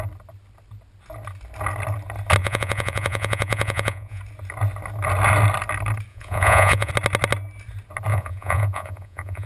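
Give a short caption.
Handling noise from a camera mounted on a paintball marker.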